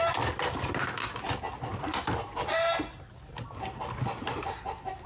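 Plastic toys clicking and knocking on a wooden tabletop as they are handled, with two short, clear animal calls, one at the start and one about two and a half seconds in.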